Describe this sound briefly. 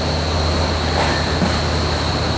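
Homemade pulse motor running very quietly on its capacitors.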